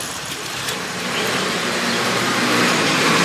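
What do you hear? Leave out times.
Duo 4/1 three-wheeled invalid carriage driving up over cobblestones, its small engine running steadily and growing louder as it approaches.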